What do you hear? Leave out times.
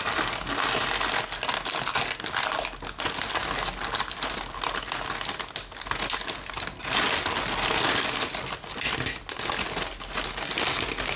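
Plastic postal mailer bag crinkling and rustling as it is handled and opened, with irregular crackles throughout.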